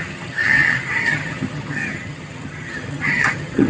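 Crows cawing faintly, several short scattered caws.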